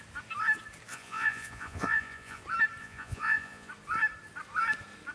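Helmeted guineafowl calling: a harsh, high call repeated steadily, about three calls every two seconds.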